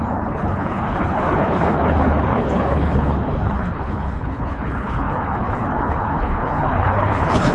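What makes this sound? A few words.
road traffic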